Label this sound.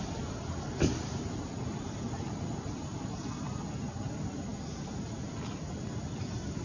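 motor vehicle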